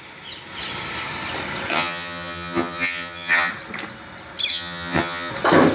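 A handful of sharp, separate knocks of cricket bats striking balls, the loudest about two and three and a half seconds in.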